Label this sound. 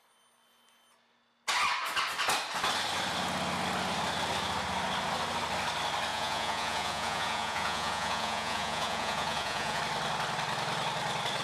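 motorcycle engine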